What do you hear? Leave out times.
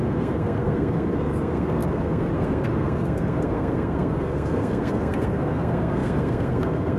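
Steady cabin noise of an Airbus A319 airliner in flight, an even low rumble of engines and airflow with a faint steady whine above it. Occasional faint paper rustles from magazine pages being turned.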